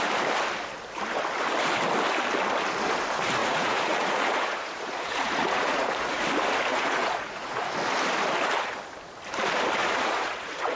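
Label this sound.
wind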